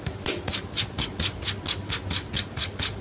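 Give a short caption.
Fast ASMR hand sounds made close to the microphone.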